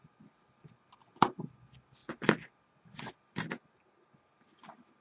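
Sharp metallic clicks and taps of small parts being handled on a rebuildable atomizer deck during a coil build. Two loud clicks come about a second apart, then several softer ones.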